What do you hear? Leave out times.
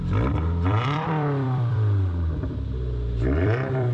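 2022 Toyota GR86's 2.4-litre flat-four running through a Borla aftermarket exhaust.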